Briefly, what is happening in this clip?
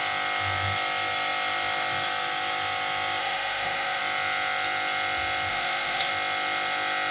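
Besan-coated potato patties (aloo tikki) sizzling as they shallow-fry in hot oil in a non-stick frying pan, over a steady buzzing hum.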